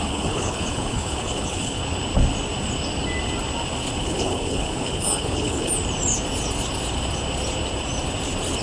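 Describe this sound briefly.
Outdoor background: a steady high hum under scattered short bird chirps.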